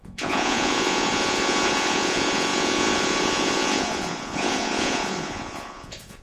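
Electric mixer grinder blending liquid in its jar at full speed for about three and a half seconds, then switched off, given one short extra pulse, and spinning down with a falling whine.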